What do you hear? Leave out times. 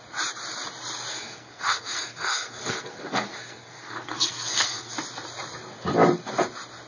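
Ballpoint pen stroking across paper.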